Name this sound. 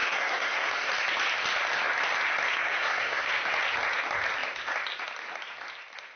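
applause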